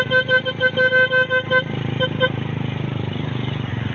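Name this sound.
vehicle horn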